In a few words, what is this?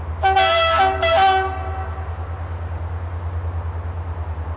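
locomotive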